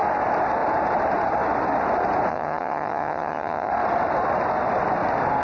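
Ballpark crowd cheering and applauding steadily in a long ovation, heard through a radio broadcast.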